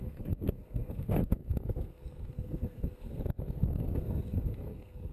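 Gusting wind buffeting the camera microphone: a low rumble that rises and falls unevenly.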